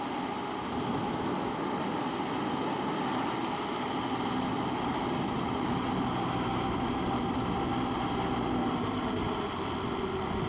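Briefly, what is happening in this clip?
Four-cylinder diesel engine of a riding rotary paddy tiller running steadily under load as it tills a flooded rice field, growing gradually louder.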